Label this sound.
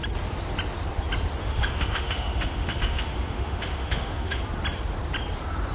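woodpecker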